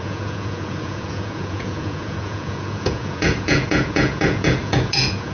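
Wooden spatula knocking against the rim of a frying pan of sauce, about eight quick even knocks at roughly four a second, starting about three seconds in, over a steady low hum.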